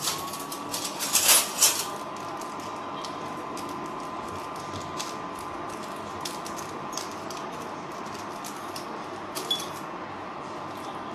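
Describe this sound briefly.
Maggi tastemaker sachet being handled and its powder shaken into a steel pan: crinkling packet and sharp clicks and clinks against the pan.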